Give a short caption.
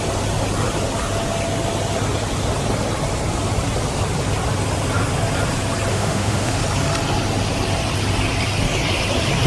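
Water churning in a tub crowded with koi, a steady rushing hiss.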